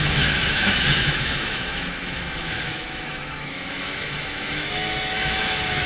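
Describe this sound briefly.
Arctic Cat snowmobile under way on the trail, its engine pitch rising and falling repeatedly as the throttle changes.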